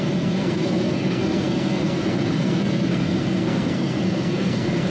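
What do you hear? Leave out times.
Steady rush of airflow over the canopy inside an ASW 27 glider's cockpit during a low, fast approach to the runway.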